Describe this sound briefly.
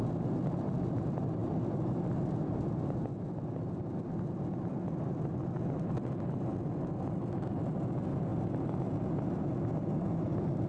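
Airliner cabin noise in flight.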